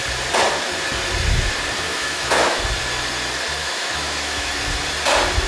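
iRobot Roomba 605 robot vacuum running across a tiled floor: a steady whirring hiss from its vacuum motor and brushes, a little shrill. Three short, sharp clicks come about two seconds apart.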